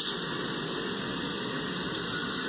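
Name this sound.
train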